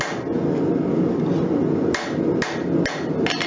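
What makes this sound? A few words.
hammer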